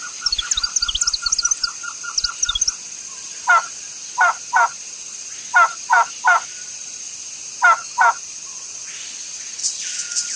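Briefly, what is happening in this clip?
Rainforest bird calls.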